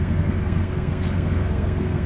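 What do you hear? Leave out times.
Wright StreetDeck double-decker bus's Daimler diesel engine and exhaust heard from the upper deck while under way, a low rumble with a steady hum and a few sharp rattles.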